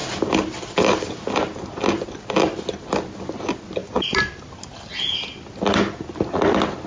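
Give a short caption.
Close-up eating sounds: a person takes spoonfuls of a thick dark paste and chews them, with irregular wet smacks, crackles and crunchy bites coming in clusters separated by brief pauses.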